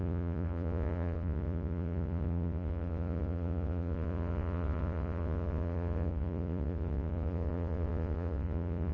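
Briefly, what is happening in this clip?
Bajaj Dominar 400's single-cylinder engine running at highway speed through aftermarket slip-on mufflers, with the catalytic converter replaced by a resonator. The exhaust note is steady, and its pitch dips and rises again several times.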